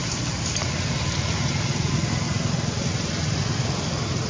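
Steady low rumbling background noise with no distinct event standing out.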